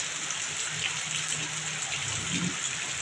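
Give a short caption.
Heavy rain falling steadily, with water streaming off a roof edge and splashing below.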